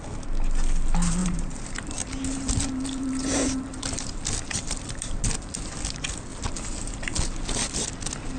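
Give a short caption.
Fingers mixing and scooping dry puffed rice and crisp sev on a plate: a dense run of small crackles and rustles from the crisp grains, with crunchy bites and chewing.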